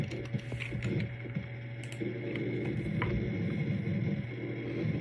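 Room tone: a steady low hum with a few faint clicks.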